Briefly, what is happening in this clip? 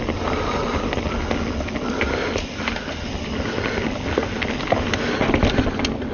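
Mountain bike rolling over a dirt, leaf-strewn trail: steady tyre rumble and wind on the handlebar-mounted microphone, with scattered clicks and rattles from the bike.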